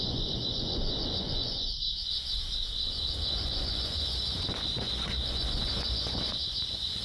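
Crickets chirring in a steady, dense chorus over a low background rumble, with a few faint clicks in the second half.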